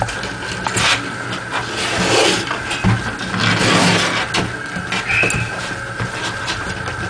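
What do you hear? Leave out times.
Shiba Inu puppies scampering and tussling on an artificial-turf mat: a patter of small clicks and scuffs from their paws.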